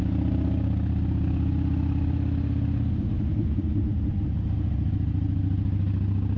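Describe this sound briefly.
Motorcycle engine pulling up a winding mountain road, its pitch rising and falling again and again as the throttle opens and closes through the bends.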